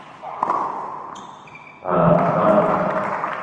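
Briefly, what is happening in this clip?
Indoor tennis match audio: a ball bouncing on a hard court and being struck by rackets, with short bursts of voices in a large hall.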